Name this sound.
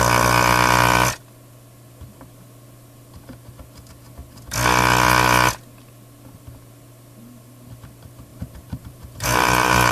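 desoldering pump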